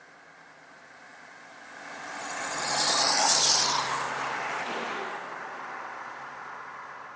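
A vehicle passing by: a rushing noise that swells to its loudest about three and a half seconds in, then fades slowly away.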